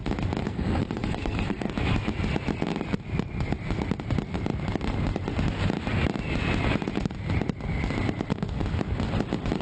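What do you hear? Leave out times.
Mascletà firecrackers going off in a dense, unbroken barrage of rapid bangs, with occasional whistles falling in pitch above them.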